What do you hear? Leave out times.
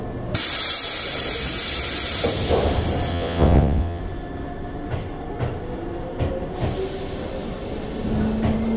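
Tobu 8000-series electric train heard from aboard its motor car, setting off.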